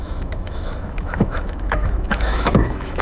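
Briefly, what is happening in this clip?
Cold-stiffened DC fast-charger cable plug being worked into a Volkswagen ID.4's charge port: scattered clicks and knocks.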